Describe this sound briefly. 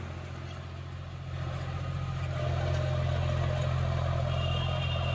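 John Deere 5105 tractor's three-cylinder diesel engine running steadily under load while pulling a disc harrow through dry soil.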